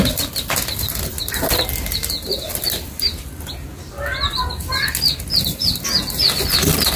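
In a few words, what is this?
chicks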